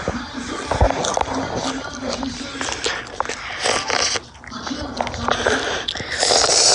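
A person chewing strawberries with whipped topping close to the microphone: irregular wet bites, mouth clicks and smacks.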